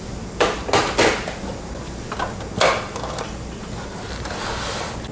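A few knocks and clicks from gloved hands handling the power cable and metal parts of an open desktop computer case. Three knocks come about half a second in, and the sharpest click about two and a half seconds in.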